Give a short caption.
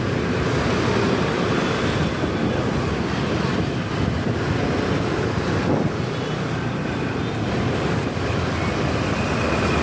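Wind buffeting the microphone of a moving motorbike, with steady road and traffic noise beneath.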